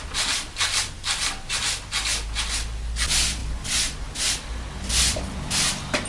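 A bristle broom sweeping a hard floor in brisk, scratchy strokes, about two to three a second, over a low rumble.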